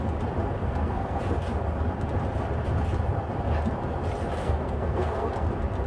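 DT3-E subway train running along the track, heard from inside the driver's cab: a steady low rumble with a few scattered clicks as the wheels cross rail joints and points.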